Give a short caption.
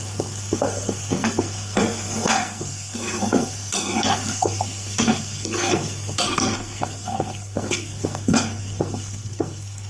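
A spatula stirring green peas into frying onion masala in a nonstick pan: frequent short scrapes and taps against the pan over a steady sizzle. A steady low hum runs underneath.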